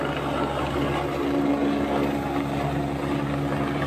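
AgustaWestland AW109 light twin-turbine helicopter coming in to land, its main rotor chopping steadily over the engines' hum. The hum grows stronger about one and a half seconds in as it settles toward the ground.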